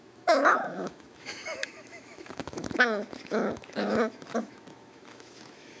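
Corgi mix (Pembroke and Cardigan Welsh Corgi) giving a string of short whines and grumbles that slide in pitch. The first, about half a second in, is the loudest, and shorter ones follow up to about four and a half seconds in. The dog sounds upset.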